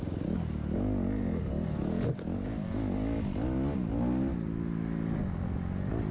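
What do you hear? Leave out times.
Enduro motorcycle engine heard from on the bike as it is ridden along a rough trail, the revs rising and falling again and again with the throttle and gear changes.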